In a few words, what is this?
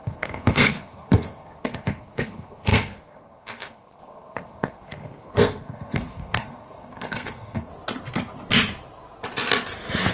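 construction toy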